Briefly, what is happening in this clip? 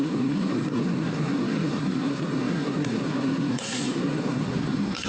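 Hammer blows on a maker's mark stamp held on a red-hot steel knife blade on an anvil, hot-stamping the mark.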